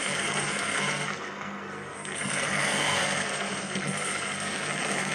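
Juki industrial lockstitch sewing machine running at speed, its needle hammering in a rapid even chatter as fabric is fed through. It eases briefly about one and a half seconds in, picks up again and stops near the end.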